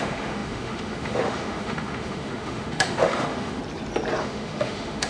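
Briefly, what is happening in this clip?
A metal spoon clinks and scrapes against a ceramic plate and a steel pot as fish and broth are spooned into the pot.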